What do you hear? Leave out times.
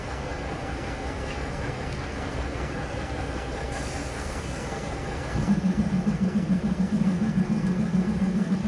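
A diesel passenger train's engine running steadily at the platform.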